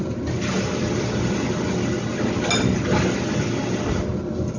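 A steady low hiss, with one sharp clink of a spoon against a bowl a little past the middle.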